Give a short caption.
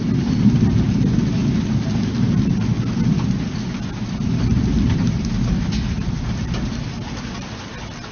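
Steady rain falling.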